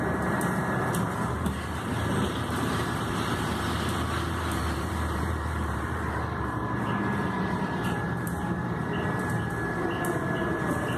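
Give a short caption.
Interior of a moving city bus: steady engine drone and road noise as it drives along.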